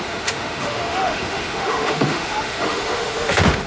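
A door banging shut about three and a half seconds in, the loudest sound, over faint background voices.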